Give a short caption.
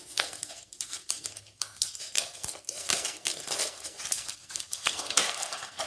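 Thin foil wrapper of a Kinder Surprise chocolate egg crinkling and crackling as it is peeled off by hand.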